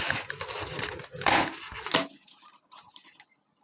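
A sheet of thermocol (expanded polystyrene foam) being broken by hand: a crackling, creaking tear for the first second or so, then two sharp snaps about a second and a half and two seconds in as a piece breaks away.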